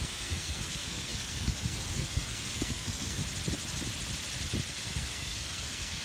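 Wind buffeting the microphone on an open boat deck: an uneven low rumble with frequent short thumps over a steady hiss.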